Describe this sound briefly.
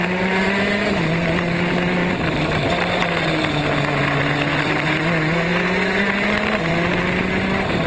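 Racing kart engine heard from on board the kart at race pace.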